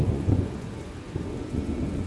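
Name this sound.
thunder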